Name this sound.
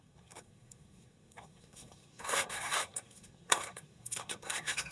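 angle grinder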